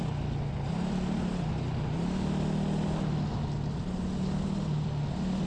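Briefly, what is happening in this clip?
SA250 competition kart's engine under hard driving, heard from the driver's seat. Its pitch climbs and falls back again and again as the throttle is opened and lifted.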